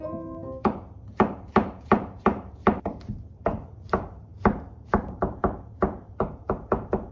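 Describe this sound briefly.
Kitchen knife chopping mushrooms on a plastic cutting board.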